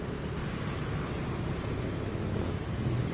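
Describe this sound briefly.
Motorcycle riding steadily along a street, its engine running under a constant rush of wind and road noise.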